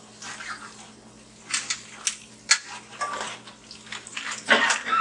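Crab claws dropped into a pot of onions frying in hot oil: a steady sizzle with several sharp clacks of shell against the pot, the loudest clatter near the end.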